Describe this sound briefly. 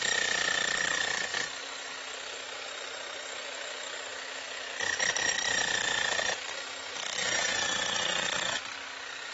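Bosch 11316EVS electric demolition hammer with a straight point bit hammering into a chunk of concrete. It comes in five loud bursts of rapid blows, with quieter stretches between them, and the piece cracks under it.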